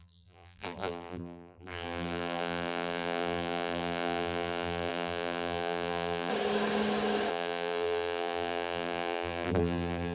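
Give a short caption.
A couple of sharp metal clicks.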